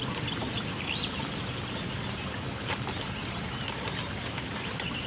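Steady high-pitched insect trill outdoors, with a few faint short chirps and a couple of light clicks.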